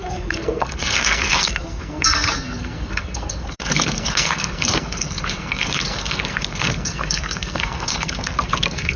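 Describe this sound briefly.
Water sloshing and splashing in a stainless steel bowl as hands rub and wash mushrooms.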